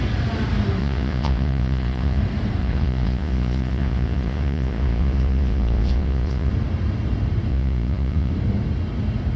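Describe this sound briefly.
Cat 552 tracked feller buncher working: its diesel engine runs with a steady low rumble.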